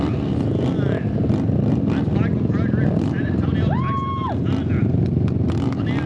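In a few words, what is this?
motorcycle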